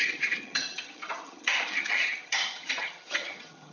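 A metal spoon stirring mushy thawed blueberries with sugar and jam in a glass mixing bowl: repeated clinks of spoon on glass, about one or two a second, with a wet scraping between them.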